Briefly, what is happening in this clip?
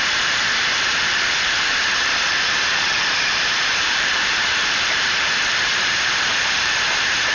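Onboard sound of an electric Tamiya RC drift car, heard from a camera mounted on the car: a steady hiss with high, steady whining tones from the motor and gears, and a few faint rising and falling whines as the throttle changes.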